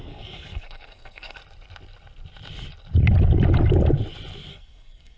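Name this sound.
metal detector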